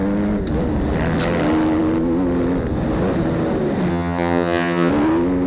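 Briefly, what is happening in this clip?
Motocross dirt bike engine revving hard and close, its pitch climbing and dropping again and again as the rider accelerates and shifts through the gears.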